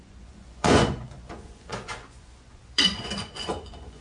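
Glass jars set down in a stainless steel sink basin: two sharp knocks, about two seconds apart, the second leaving a brief glassy ring.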